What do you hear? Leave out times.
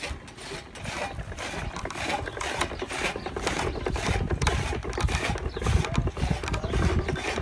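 Bull-driven gear and shaft working a toka chaff cutter.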